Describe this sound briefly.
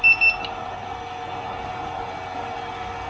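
Handheld infrared thermometer giving two short high beeps as its trigger is pulled to take a reading. Underneath, the steady hum of the water-cooling pump and bench power supply running.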